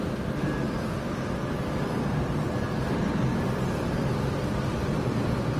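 Steady drone of running factory machinery: a low hum with an even rushing noise over it.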